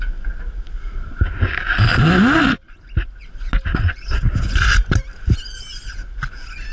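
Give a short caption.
Scrapes and knocks of a climber's harness, clips and ropes against a yacht's mast as he is hoisted up it.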